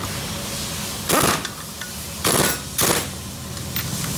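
Impact wrench running the clutch nut down tight on a Honda Wave RSX 110 engine: three short rattling bursts, about a second apart, the second and third close together.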